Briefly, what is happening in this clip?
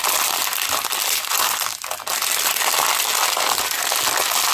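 Candy wrappers crinkling in the hands. First come short, scattered rustles from a KitKat Duo bar's wrapper, with a brief quiet gap.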